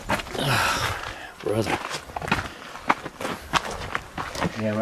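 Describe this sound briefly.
Footsteps on gravelly dirt and rock, an irregular run of steps.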